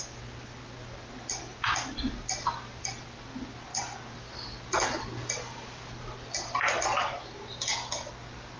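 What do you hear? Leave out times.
Computer mouse and keyboard clicking at irregular intervals, sometimes in quick clusters, over a faint steady hum.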